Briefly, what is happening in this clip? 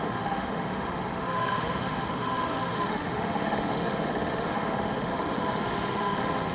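Scroll saw running steadily.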